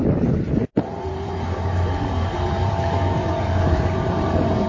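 Outboard motor on a small open fishing boat running steadily as the boat pulls away from the dock. It comes in after a short break in the sound about a second in; before that there is only wind and water noise.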